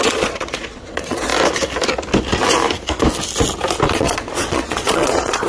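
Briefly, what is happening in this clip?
Cardboard trading-card collection box being opened by hand: irregular crinkling, tearing and scraping of cardboard and packaging, with frequent small clicks and knocks.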